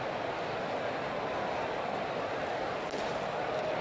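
Steady ballpark crowd murmur, with a single sharp pop about three seconds in as a 90 mph pitch smacks into the catcher's mitt for a called strike.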